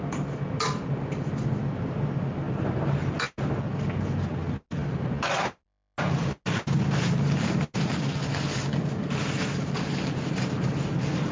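Stainless steel mixing bowls knocking: a few sharp metallic clinks and, about five and a half seconds in, a louder clatter as the bowl is set down on a steel worktop. A steady low hum runs underneath, and the sound cuts out briefly several times.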